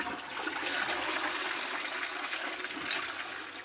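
Toilet flushing: a rush of water that starts suddenly and runs steadily, with a short knock near the end.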